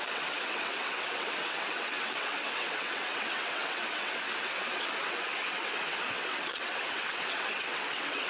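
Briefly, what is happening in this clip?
Shallow mountain stream running over stones: a steady, even rush of water, with a few faint clicks.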